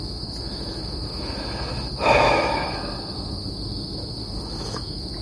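Crickets chirping in a steady high chorus. About two seconds in, a man lets out one long sigh that fades over about a second.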